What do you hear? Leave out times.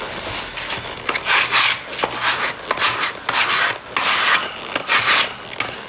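Coarse sandpaper on a hand sanding block rubbing over the edge of a leather insole on a wooden shoe last. Short scratchy strokes come in irregular runs, smoothing the insole's edge into an even curve around the toe.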